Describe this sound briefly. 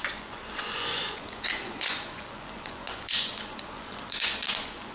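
Boiled crawfish being eaten by hand close to the microphone: shells cracking and snapping, wet chewing and sucking, and a few short low hums from the eaters. It starts quiet.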